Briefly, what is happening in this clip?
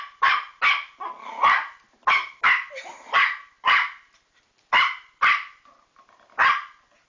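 A small puppy barking at a spring door stopper: sharp, high barks in quick runs of several at a time, with short pauses between the runs.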